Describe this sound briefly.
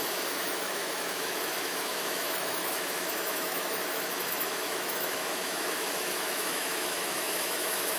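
Multiplaz 3500 water-vapour plasma torch burning with a steady, even hiss as its arc remelts a weld bead without filler rod (fusion welding) to reform and smooth it.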